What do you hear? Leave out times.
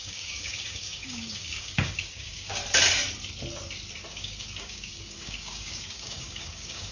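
Marinated fish pieces deep-frying in hot oil in a steel kadhai, a steady sizzle.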